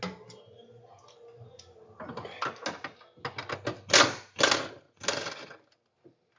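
Hand ratchet clicking in a series of short strokes while loosening the fuel tank strap bolts, getting louder from about two seconds in and stopping near the end.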